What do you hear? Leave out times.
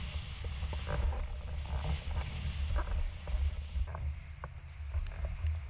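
Heavy wind buffeting on a boom-mounted camera's microphone, with a steady hiss of water rushing past a windfoil board, and scattered sharp knocks.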